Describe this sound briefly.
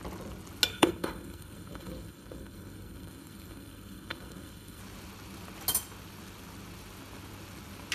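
Instant noodles and vegetables boiling in a metal pot, with a steady bubbling hiss.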